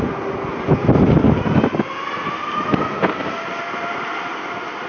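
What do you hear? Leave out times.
Boeing 787-10's General Electric turbofan engines at takeoff power as the jet rolls down the runway: a steady rush with a whine that rises in pitch, growing louder throughout.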